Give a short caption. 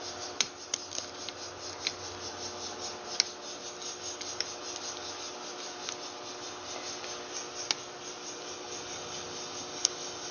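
A steel hook pick (a Peterson Gem) scraping and ticking against the spool security pins inside an Iseo five-pin padlock cylinder, held under tension while being single-pin picked.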